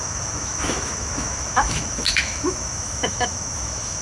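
Steady high drone of crickets. A little over two seconds in, a dog-training clicker gives one sharp double click, press and release, marking the puppy's behaviour.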